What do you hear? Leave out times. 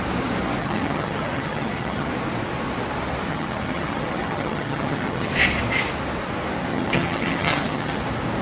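A steady high-pitched whine over a constant hiss.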